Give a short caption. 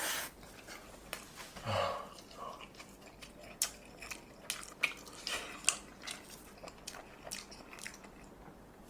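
Crisp, butter-toasted bread crackling and crunching in short bursts as a cheese-filled egg toast sandwich is torn apart and handled by hand.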